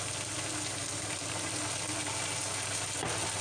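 Minced lemongrass and chili frying in a little oil in a nonstick pan, a steady sizzle as they are stirred with chopsticks. A single sharp click about three seconds in.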